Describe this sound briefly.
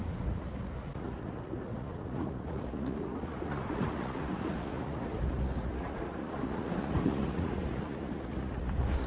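Choppy sea waves washing and breaking, the rush swelling louder several times, with wind buffeting the microphone.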